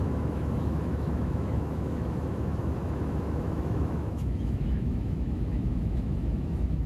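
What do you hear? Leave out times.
Airbus A320 cabin noise: a steady, loud low rumble of the engines and rushing air.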